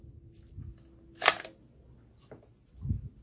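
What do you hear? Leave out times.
Plastic toy dart rifle being handled and cocked.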